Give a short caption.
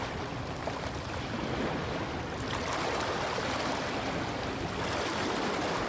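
Sea waves breaking and washing up a beach.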